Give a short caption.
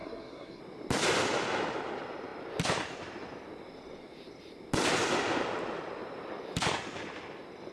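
A 500-gram Megabanger 'American Muscle' firework cake firing.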